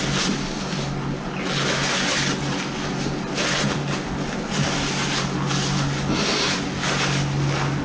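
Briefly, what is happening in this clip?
A paper napkin rustling in soft bursts as it wipes the mouth and hands, over a steady low hum.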